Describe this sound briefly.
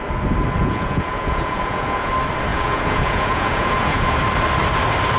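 Jet airliner departing.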